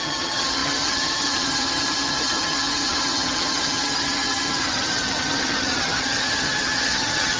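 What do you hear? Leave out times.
FPV quadcopter's brushless motors and propellers whining as one steady, high buzz.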